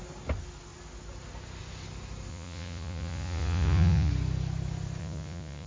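Speedboat engine running under way, a low hum that swells to its loudest about four seconds in and then eases off, with a single click about half a second in.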